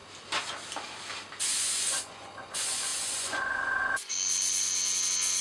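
Dual-action airbrush spraying in two short hisses of about half a second each. Then, about four seconds in, the small tankless compressor that feeds it starts and runs with a steady hum and a high whine.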